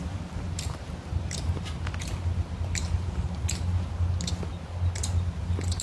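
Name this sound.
footsteps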